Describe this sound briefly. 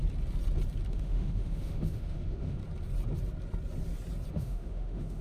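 Car driving on a wet road, heard from inside the cabin.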